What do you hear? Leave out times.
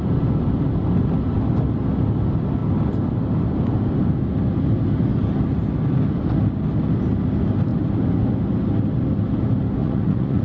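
Airbus A330-300 jet engines and rushing airflow heard from inside the cabin during the climb after takeoff: a loud, steady low rumble with a faint even hum in it.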